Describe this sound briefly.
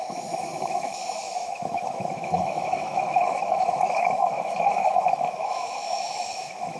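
Scuba diver breathing through a regulator underwater.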